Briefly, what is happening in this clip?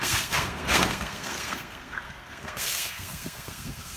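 Box truck colliding with a tanker truck on a snowy highway: loud hissing bursts of noise.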